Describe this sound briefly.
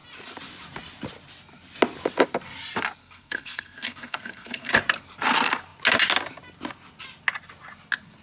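Small plastic toy pieces clicking and clattering as they are picked up and set down in a plastic dollhouse: irregular light clicks throughout.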